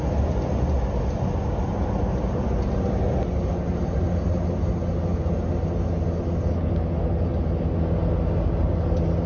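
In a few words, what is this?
truck engine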